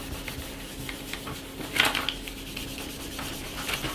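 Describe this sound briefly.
A pad wet with isopropyl alcohol is rubbed by hand over a Commodore 16 keyboard circuit board, giving a soft, steady scrubbing.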